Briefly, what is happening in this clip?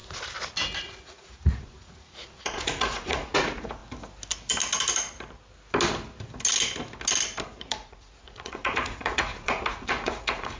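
Socket ratchet wrench clicking in short, irregular runs while turning bolts on a scooter's rear shock mount and engine case.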